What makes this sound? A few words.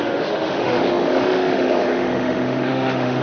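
race boat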